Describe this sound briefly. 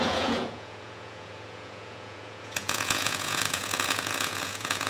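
Electric arc welding on steel grate bars.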